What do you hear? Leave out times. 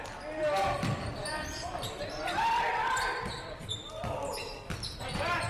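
Basketball being dribbled and shoes on a hardwood gym floor, with players' and spectators' voices echoing in the hall.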